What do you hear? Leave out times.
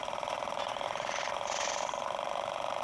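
Battery-powered engine-sound mechanism of a Schuco Elektro Porsche 917 tin toy car, switched on by opening the door.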